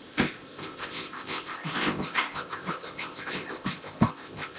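Scratch-off lottery ticket being scratched: quick, repeated scraping strokes across the card's coating, with one sharper stroke about half a second in.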